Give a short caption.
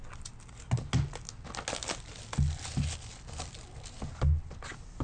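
Plastic shrink wrap crinkling and tearing as it is stripped off a sealed trading card box, with a few thumps of the cardboard box being handled on the table.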